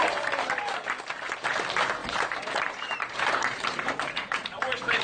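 Audience applauding: a dense patter of many hand claps, with voices calling out at the start and again near the end.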